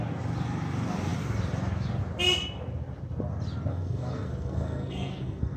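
Motorcycle engine running as it rides close past, with a short horn toot about two and a half seconds in.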